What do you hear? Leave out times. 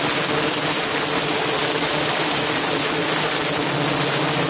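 Ultrasonic cleaning tank running with water circulating through it.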